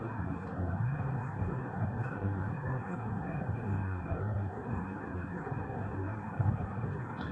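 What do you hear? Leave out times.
Electric fan running: a steady hiss with an uneven low rumble and a faint steady high whine, broken by a few faint clicks.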